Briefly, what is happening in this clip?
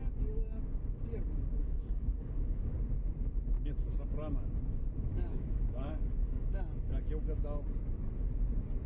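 Steady low rumble of road and engine noise inside a moving car's cabin, with faint voices now and then under it.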